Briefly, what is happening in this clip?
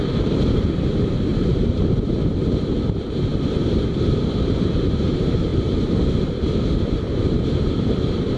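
Wind buffeting the microphone of a camera mounted on a moving motorcycle: a loud, steady rumble, with the motorcycle running underneath it.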